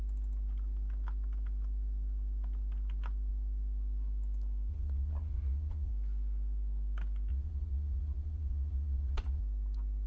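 Computer keyboard keystrokes and a few clicks, scattered and irregular, over a steady low hum.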